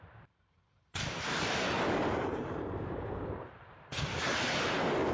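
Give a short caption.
Three rocket launches from a Cheburashka 217 mm truck-mounted multiple rocket launcher.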